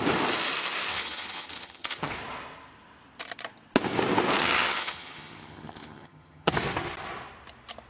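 Consumer canister firework shells (Pyro Alienware 24-shell kit) breaking in the air: three sharp bangs a few seconds apart, each followed by a dense crackling tail that fades over a second or two, with a lighter thump and a few small pops between them.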